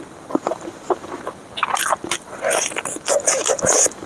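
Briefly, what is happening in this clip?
Close-up eating sounds.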